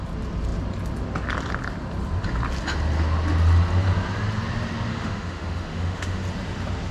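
A road vehicle passing: a low rumble that swells to a peak about four seconds in and then fades, with a few faint clicks.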